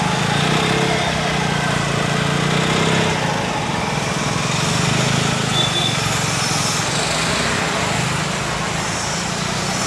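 Steady low rumble of a motor vehicle engine or road traffic, swelling and easing a little at times.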